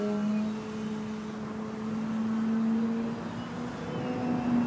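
Motor of a Skywing 55-inch Edge 540T RC aerobatic plane droning in flight overhead. The pitch holds steady but shifts slightly up and down as the throttle changes through its manoeuvres.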